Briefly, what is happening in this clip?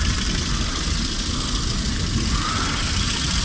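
Outdoor ambience.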